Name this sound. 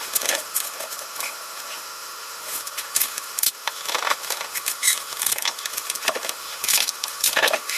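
ratchet strap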